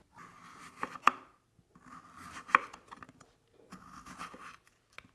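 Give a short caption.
A chef's knife slicing a raw zucchini into rounds on a wooden cutting board, about a dozen strokes at a steady pace. Each stroke is a short crisp cut through the flesh that ends in a sharp knock of the blade on the board.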